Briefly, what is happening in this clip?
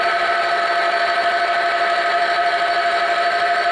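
Friction test stand's electric motor spinning a loaded bearing surface in engine oil with a micro-ceramic additive, under a test weight: a loud, steady whine with several steady tones over a hiss.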